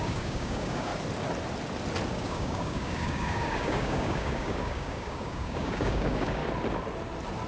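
Heavy rain in a thunderstorm, with a low rumble of thunder swelling about five and a half seconds in.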